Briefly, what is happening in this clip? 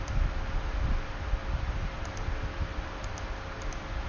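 Light clicks of a computer mouse and keyboard, scattered and mostly in quick pairs, as a word is typed letter by letter and corrected. A low, steady background rumble runs under them.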